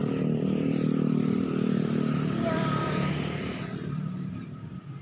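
A small motorcycle engine running steadily as it passes. It is loudest through the first three seconds or so, then fades away over the last two.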